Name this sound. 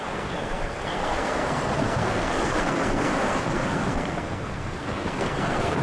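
ocean waves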